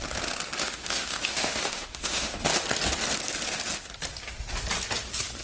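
Packing paper being pulled apart and crumpled by hand: continuous crinkling and rustling with many small crackles.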